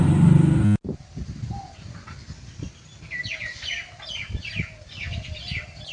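A steady low hum that cuts off abruptly about half a second in, then faint outdoor ambience with birds chirping: a run of quick, falling chirps from about two and a half seconds in, over scattered soft low knocks.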